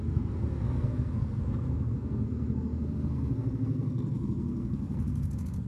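Cruiser-style motorcycle engine running loud and deep as the bike rides past close by, passing about three and a half seconds in.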